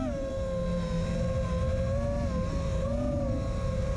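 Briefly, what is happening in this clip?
FPV quadcopter's electric motors and propellers whining, the pitch constantly rising and falling with the throttle.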